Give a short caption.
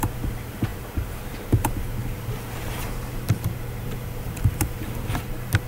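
Irregular clicks of a computer mouse and keys, a dozen or so, over a low steady hum.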